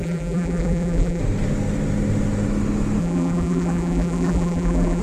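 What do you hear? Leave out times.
Isuzu LT133P bus's diesel engine running while the bus is under way.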